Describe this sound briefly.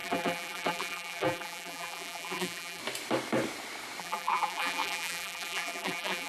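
Scattered light clicks and taps of hands handling and pressing the plastic bottom cover of a Lenovo ThinkPad A485 laptop, about fifteen in all.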